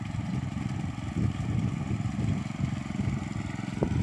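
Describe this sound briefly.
Walk-behind power tiller's engine running under load as it puddles a flooded paddy field, getting steadily louder as the machine comes close.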